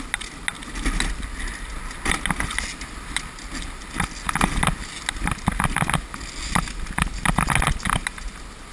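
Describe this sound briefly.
Wooden dog sled sliding along a snowy trail: a steady scraping hiss of the runners on snow, with frequent irregular knocks and rattles as the sled bumps over the track.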